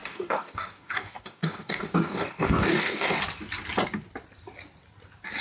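Goats with a cold stirring in a wooden pen: several sharp knocks and short noisy bursts of breath, coughing and snorting, the loudest cluster about halfway through.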